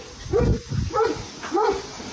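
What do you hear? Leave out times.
Two dogs fighting through the bars of a cage, barking and yelping in short, repeated bursts.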